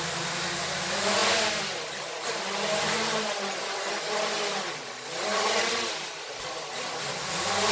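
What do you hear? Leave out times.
Small toy quadcopter's electric motors and propellers whirring, the pitch rising and falling in repeated surges as the throttle is worked while it tips and scoots on a bed.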